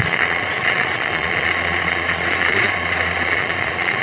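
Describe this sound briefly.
Stick-welding arc from an AP Welding MMA-400 inverter welder.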